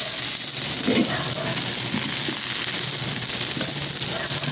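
Turkey wings sizzling on a hot cast iron grill grate over charcoal as they are turned with metal tongs: a steady high hiss with a few faint clicks from the tongs.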